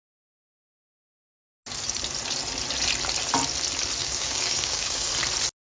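Strips of brinjal (eggplant) deep-frying in hot oil, a steady sizzle that starts about two seconds in and cuts off abruptly near the end.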